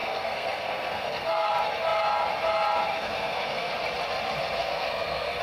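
HO-scale model diesel locomotive's sound decoder: a steady running hum under three short horn toots in a row, with a fourth toot starting just at the end.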